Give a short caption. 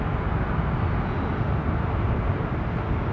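Large ro-ro ferry's engines and thrusters making a steady low rumble while it manoeuvres slowly into its berth.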